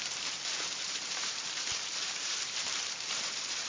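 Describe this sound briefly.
Steady, even rush of sea waves washing on the shore.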